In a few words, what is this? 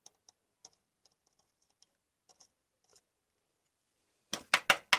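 handling noise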